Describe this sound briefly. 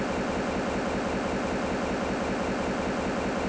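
Loud, steady static-like noise that never changes, covering the whole sound track in place of the interview's speech: a corrupted or failed audio track.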